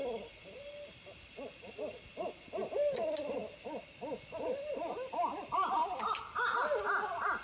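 Several barred owls caterwauling together: a rapid, overlapping string of rising-and-falling hoots and cackles that grows busier and higher-pitched in the last couple of seconds. This group call is the kind the uploader tags as owls mating.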